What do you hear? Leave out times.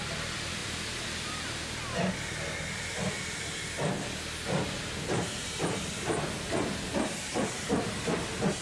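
FS Group 625 steam locomotive No. 625.100 pulling away: loud steam hiss.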